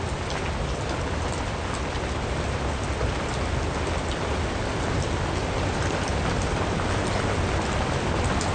Sherwood Forest - Idle Rain
A common Northwest rainshower is caught out an open window. Water falling through the trees mixes with more splattering on the deck, and sudden rushes as water in the gutters overcomes the pine needles and washes down the downspouts. Wind gusts occasionally pick up the intensity. Meanwhile, daily commerce continues unabated in the background.
Major elements:
* Rain falling on the trees, deck and ground
* Distant traffic
* Jet airplane
* Train (2 miles west)
* Edmonds-Kingston ferry horn (2 miles west)
* Furnace vent